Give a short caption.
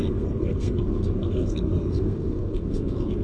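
Steady road and engine rumble of a car driving at speed on an open country road, heard from inside the cabin.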